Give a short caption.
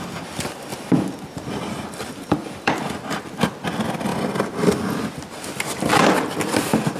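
A utility knife slitting packing tape on a cardboard box, with tape tearing and cardboard scraping and crinkling in irregular bursts and sharp clicks.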